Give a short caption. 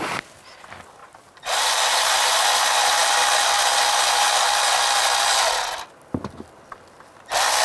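Milwaukee cordless electric ratchet with an 8 mm socket backing out the water pump bolts.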